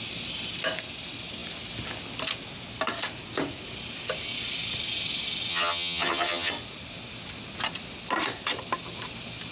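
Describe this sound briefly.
Irregular sharp metallic clicks and clanks of a socket and breaker bar being worked on a pickup truck's wheel lug nuts to break them loose, over a steady background hiss.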